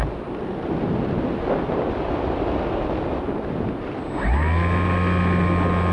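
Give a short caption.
Brushless electric motor and pusher propeller of a Hobby King Sky Eye heard from its onboard camera.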